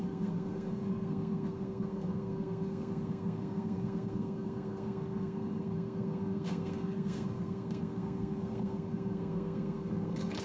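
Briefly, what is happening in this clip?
Air fryer running with a steady hum.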